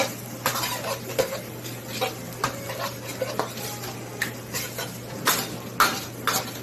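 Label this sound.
ladle in pan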